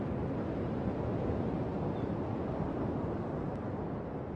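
Steady rushing hiss with no pitch or rhythm, fading away over the last second or so.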